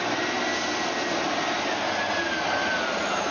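Tatra 813 8x8 trial truck's diesel engine running hard under load in deep mud, with a high whine that rises to a peak and then slowly falls.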